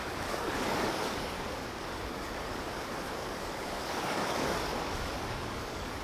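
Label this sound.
sea waves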